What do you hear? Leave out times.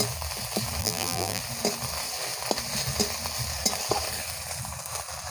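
Onion, garlic and ginger paste frying in oil in a metal kadai, sizzling steadily while a metal spatula stirs and scrapes it. Sharp clicks of the spatula against the pan come now and then.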